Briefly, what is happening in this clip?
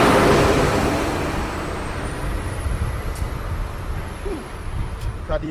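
A motor vehicle passing by.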